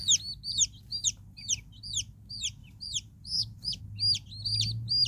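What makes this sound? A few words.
chicks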